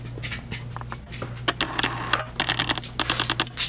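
Irregular run of small clicks and crackles, busier in the second half, over a faint steady low hum.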